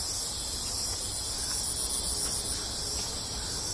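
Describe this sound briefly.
Steady, high-pitched chorus of insects in tropical forest, several overlapping shrill tones held without a break.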